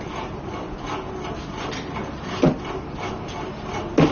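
Two hand slaps on the cardboard lids of closed shoeboxes, about a second and a half apart, the second one louder.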